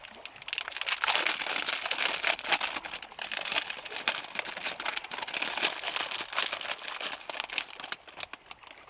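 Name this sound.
plastic bag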